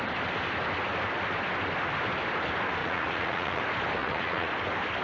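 Studio audience applauding steadily, dying away as the next speaker begins.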